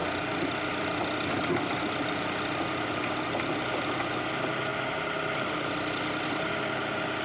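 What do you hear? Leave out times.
Farm tractor's diesel engine running steadily while driving a BULL tractor-mounted backhoe as it digs soil, with a few short knocks and a couple of brief stretches of hiss.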